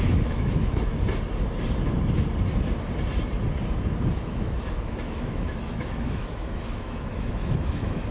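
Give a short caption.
Steam locomotive 35028 Clan Line, a rebuilt Merchant Navy class, moving slowly with its train over pointwork.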